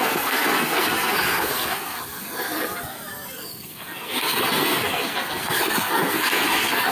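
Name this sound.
swimming splashes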